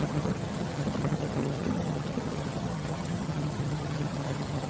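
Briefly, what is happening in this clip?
Steady rain with rolling thunder.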